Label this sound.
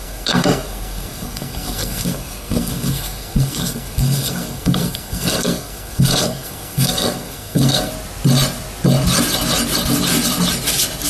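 hammer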